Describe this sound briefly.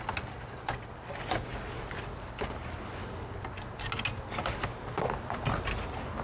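Irregular sharp clicks and taps of plastic as gloved hands handle and press on the opened bottom chassis of a Dell Alienware 15 R3 laptop, with small parts knocking against the case.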